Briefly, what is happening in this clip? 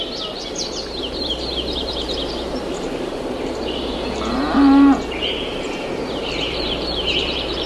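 Farmyard ambience.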